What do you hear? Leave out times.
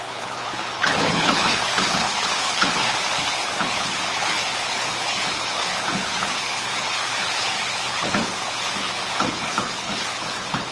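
Meat-pie filling of minced beef and diced potatoes simmering and sizzling in a nonstick frying pan.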